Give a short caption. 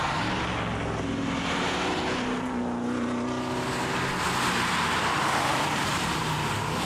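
EH Holden's 350 small-block Chevrolet V8 running under load and revving through the gears: its pitch climbs repeatedly and drops back at each change.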